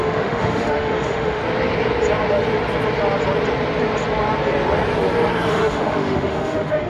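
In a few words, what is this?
race car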